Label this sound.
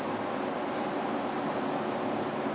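hammer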